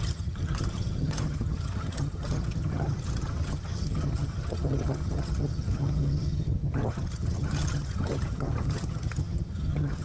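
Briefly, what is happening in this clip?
Wind rumbling on a helmet-mounted action camera's microphone as a mountain bike is ridden fast down a dirt trail, with frequent knocks and rattles as the tyres and bike hit bumps.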